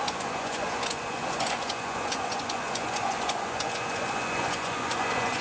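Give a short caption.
Rotary glass-bottle filling and ROPP capping monoblock running: a steady mechanical whir with a faint whine, broken by frequent, irregular sharp clicks and clinks of glass bottles moving through the star wheels and capping heads.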